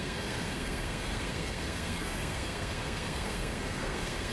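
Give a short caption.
Empty coal hopper cars of a freight train rolling past: a steady, unbroken noise of steel wheels running on the rails.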